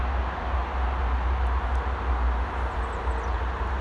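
Wind buffeting the microphone in an uneven low rumble over a steady outdoor hiss, with a few faint high bird chirps about three seconds in.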